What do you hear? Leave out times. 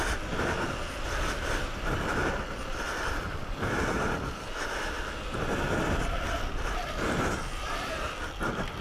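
Electric off-road motorbike ridden over a bumpy dirt track: a steady running whine with a motor tone that rises and falls with the throttle, and frequent knocks and rattles as the bike hits the bumps.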